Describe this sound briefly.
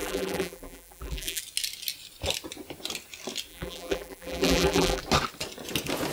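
Large corrugated cardboard shipping box being tipped up and set back down on a table: faint scraping and rubbing of cardboard.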